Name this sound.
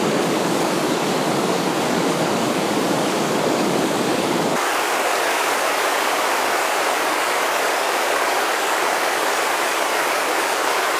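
river rapids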